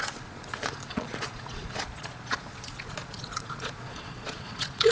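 Close-miked mouth sounds of people chewing a spicy raw-shrimp salad with fresh vegetables: irregular wet clicks and small crunches. A brief vocal sound comes near the end.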